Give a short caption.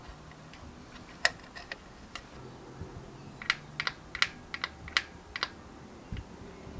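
Scattered sharp metallic clicks and taps as the clutch arm and clutch cable end are handled and fitted on the motorcycle engine.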